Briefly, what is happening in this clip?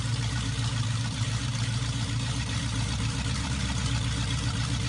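Ford flathead V8 with Ardun overhead-valve heads and a SCoT supercharger, running steadily just after starting, with a couple of slight swells in the engine note late on.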